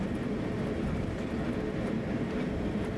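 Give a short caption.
Cabin noise inside an Airbus A350-900 airliner taxiing: a steady rumble of the Rolls-Royce Trent XWB engines at low taxi thrust and the rolling gear, with a steady mid-pitched hum above it.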